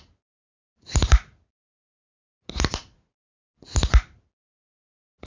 Sound effects > Objects / House appliances
Extending and retracting a tripod. Recorded with a Zoom H2n, using only the mid microphone (single cardioid condenser)